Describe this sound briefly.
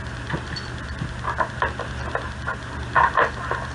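A dog working a plastic layered puzzle toy for treats: irregular light clicks and taps from the stacked plastic layers as it noses them and eats, coming in short clusters.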